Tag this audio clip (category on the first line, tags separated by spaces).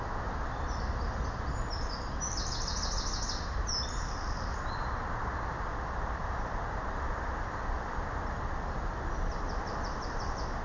Soundscapes > Nature
natural-soundscape soundscape nature phenological-recording alice-holt-forest field-recording meadow raspberry-pi